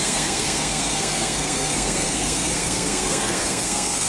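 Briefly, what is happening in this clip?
CNC roll grinding machine running steadily as it grinds a TC roll: the grinding wheel's motor hums with a steady high hiss, and coolant splashes at the wheel.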